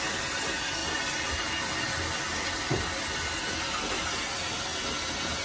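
Water running from a handheld shower into a bathtub while a dog is washed in it: a steady hiss of spraying water, with a small knock about three seconds in.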